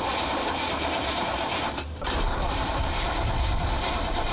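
Starter motor cranking the boat's V8 engine, which does not catch, in two runs with a short break about two seconds in. The starter's solenoid contacts are oxidised and sticking.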